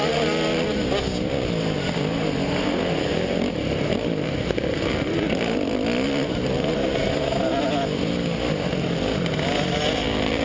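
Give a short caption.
Motocross bike engine heard close up from a camera mounted on the bike, revving up and dropping back again and again as the rider accelerates, shifts and backs off through the track.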